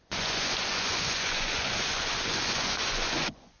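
A steady, even hiss that starts suddenly just after the beginning and cuts off suddenly about half a second before the end.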